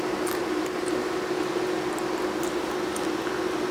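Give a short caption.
A laser cutter running: a steady whirring fan noise with a constant low hum, and a few faint scattered ticks.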